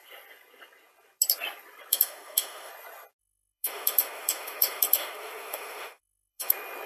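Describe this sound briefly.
Computer mouse clicking, irregular single clicks and quick pairs.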